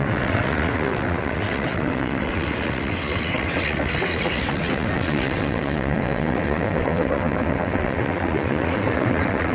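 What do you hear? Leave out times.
Freight cars of a mixed freight train, tank cars and boxcars, rolling past with a steady loud rumble of steel wheels on rail, clacking over the rail joints and now and then a thin wheel squeal.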